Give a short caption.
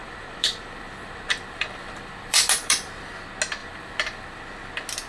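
Hand socket ratchet clicking in short bursts with pauses between, as a bolt on the engine bracket is run in with a long extension.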